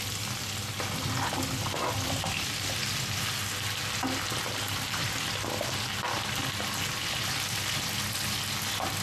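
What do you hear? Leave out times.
Cubed potatoes sizzling steadily as they fry in melted butter in a non-stick frying pan. A few sharp knocks come as more cubes are pushed off a plastic cutting board into the pan with a wooden spatula.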